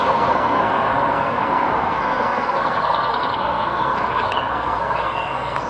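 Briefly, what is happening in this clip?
Street traffic noise.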